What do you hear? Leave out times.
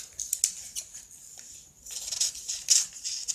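Scissors cutting through folded newspaper.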